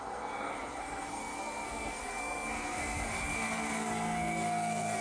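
Ben Buckle Great News vintage model aircraft flying past, its motor and propeller droning at a steady pitch, growing louder toward the end as it comes close.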